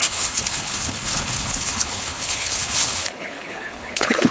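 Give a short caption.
River water rippling and lapping, over a low rumble.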